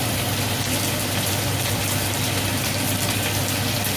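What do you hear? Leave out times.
Satay skewers glazed with sweet soy sauce sizzling steadily in a nonstick frying pan, a continuous hiss with fine crackles. A steady low hum runs underneath.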